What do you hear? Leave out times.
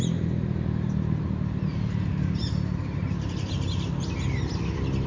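Road traffic passing on a multi-lane road, engine notes swelling and dropping in pitch as vehicles go by, with birds chirping throughout.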